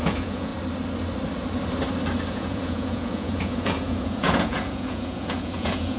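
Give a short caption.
Hyundai 220LC crawler excavator's diesel engine running steadily under digging load, with a deep steady hum, while the bucket cuts into a dirt bank. Occasional short knocks and clanks from the bucket and arm.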